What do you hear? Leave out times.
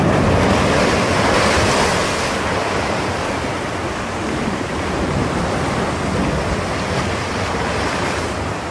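Ocean surf.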